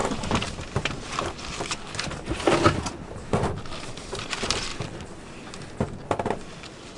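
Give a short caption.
Rummaging inside a car: papers rustling and small objects clicking as they are handled on the seat.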